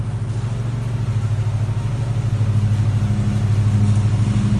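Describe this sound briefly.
A steady low mechanical drone, like a running motor.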